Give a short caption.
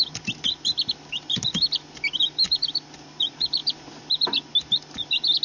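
Domestic chicks peeping: quick runs of short, high-pitched peeps, repeated without a break, over a faint steady low hum.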